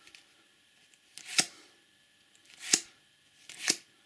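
Topps Cricket Attax trading cards being flipped through one at a time by hand: three crisp card flicks about a second apart, starting about one and a half seconds in, each a short rising swish that ends in a sharp snap.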